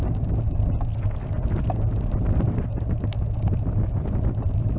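Road bicycle rattling over cobblestones: a steady low rumble with rapid, irregular clattering of the frame and parts, mixed with wind buffeting the microphone.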